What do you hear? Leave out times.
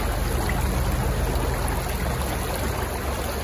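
Water trickling and pouring steadily at a lake's edge.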